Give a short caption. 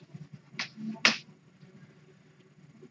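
Chalk on a blackboard.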